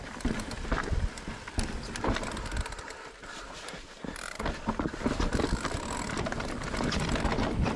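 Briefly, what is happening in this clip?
Mountain bike ridden down a rough, rocky trail: a continuous clatter and rattle of the frame, chain and tyres over the ground, with many sharp knocks and a couple of brief lulls.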